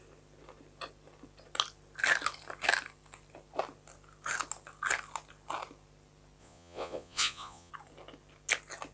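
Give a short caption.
A person chewing fried fish and rice close to the microphone: irregular wet mouth smacks and crunches.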